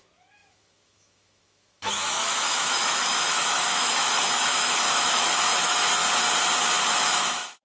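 ECOVACS DEEBOT N8+ auto-empty station emptying the docked robot vacuum's dustbin: its suction motor starts suddenly about two seconds in with a whine that rises as it spins up, then runs as a loud, steady rush of air with a high whine and cuts off abruptly near the end. The emptying is quite loud.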